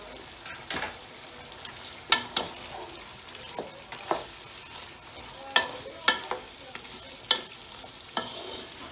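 Wooden spoon stirring chicken and tomato masala as it fries in a large metal pot, knocking sharply against the pot about ten times at irregular intervals over a steady sizzle.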